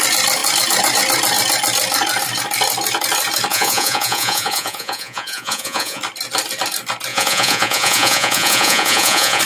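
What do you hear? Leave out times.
Domestic sewing machine running in steady fast stitching as lace trim is sewn onto net fabric.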